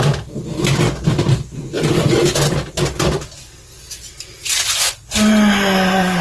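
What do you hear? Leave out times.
Irregular knocks and clatter as a paint-covered canvas is lifted and set back down on a foil pan.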